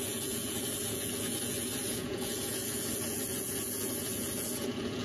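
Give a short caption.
Small metal lathe running steadily while a spinning turned bar is buffed by hand with an abrasive, a high hiss of abrasive rubbing on the metal, polishing out the tool marks.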